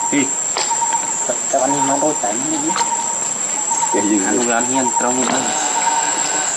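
Steady, high-pitched insect chirring, with a second, lower insect tone pulsing underneath. Faint voices come and go, and there are two sharp clicks.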